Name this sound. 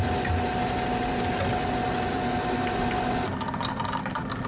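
coffee machine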